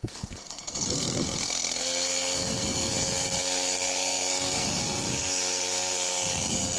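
STIHL two-stroke chainsaw being pull-started: a few clicks and rattles of the starter, then the engine catches about a second in and runs at a steady idle, with a rougher low pulse coming back roughly every two seconds.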